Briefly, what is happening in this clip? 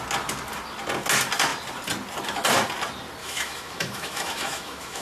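Small irregular metallic clicks and knocks of a screwdriver turning screws out of a flat-screen TV's sheet-metal chassis, with a few louder knocks.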